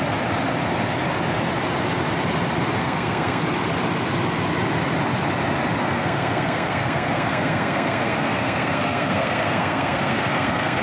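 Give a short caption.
River rapids rushing over stepped rock ledges: a steady, loud, unbroken rush of white water.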